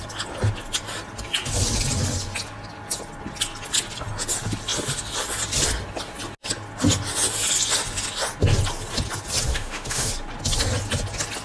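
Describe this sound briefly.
Close-miked eating sounds: wet chewing and slurping of noodles and pasta, coming in irregular short bursts with a few sharp clicks.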